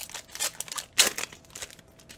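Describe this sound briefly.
Foil booster pack wrapper of a Magic: The Gathering pack crinkling and tearing as it is ripped open.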